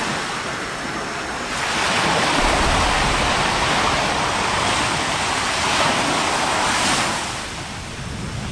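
Roar of an explosive volcanic eruption: a loud, steady rushing noise that swells about one and a half seconds in, with a deep rumble shortly after, and eases off near the end.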